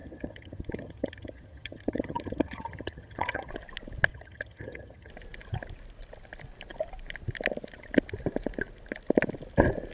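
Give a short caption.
Seawater sloshing and gurgling close by in irregular splashes.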